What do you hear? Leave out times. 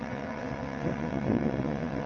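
Steady drone of a forage harvester chopping maize and a Fendt 936 Vario tractor pulling the silage trailer alongside, a hum holding several pitches over a rushing noise.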